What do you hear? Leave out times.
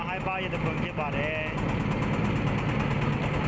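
Motorboat engine running steadily while under way on the water, a continuous low drone.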